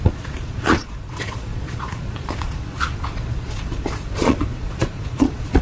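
Hands squishing and pulling a white slime, giving faint sticky pops and crackles: one at the start and another about a second in, then a quiet spell, then a few more in the last two seconds.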